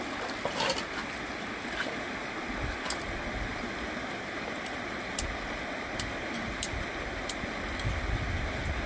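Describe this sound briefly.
Shallow stream running steadily over rocks.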